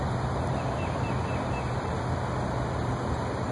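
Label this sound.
ambient noise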